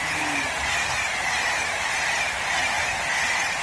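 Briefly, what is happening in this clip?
A train approaching and passing close by.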